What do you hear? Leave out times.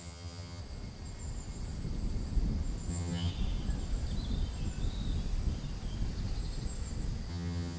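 Rural field ambience.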